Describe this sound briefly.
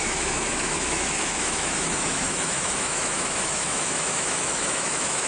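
Heavy rain pouring down steadily in a nor'wester (kalbaishakhi) storm, an even rushing hiss of water on the road.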